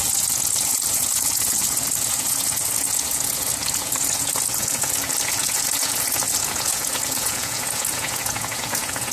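Sfenj dough frying in hot oil in a pan: a steady sizzle dense with fine crackling pops, easing a little toward the end.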